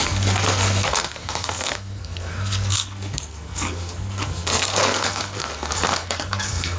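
Potato chips crunching as they are chewed close to the microphone, with a foil chip bag crinkling as it is handled near the end.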